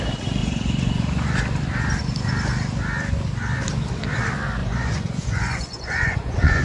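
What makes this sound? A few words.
crow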